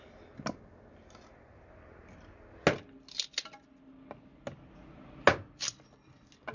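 Small hatchet chopping thin dry wooden boards into kindling on a wooden block: a handful of sharp, irregular chops and cracks of splitting wood, with lighter knocks of sticks between them.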